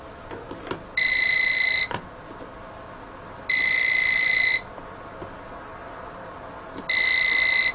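UNI-T non-contact voltage detector pen beeping three times, each steady beep about a second long, as its tip is pushed into the live socket holes of a powered extension strip: the beep signals that it detects mains voltage.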